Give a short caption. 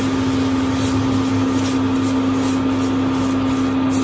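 Silicone spatula stirring grated apple and sugar in a nonstick frying pan.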